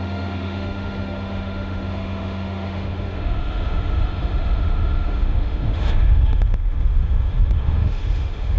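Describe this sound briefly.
Vibratory pile hammer and its hydraulic power pack driving steel piles.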